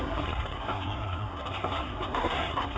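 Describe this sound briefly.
Opel Astra GSi rally car at speed on a stage, heard from inside the cabin: engine and road noise with scattered knocks.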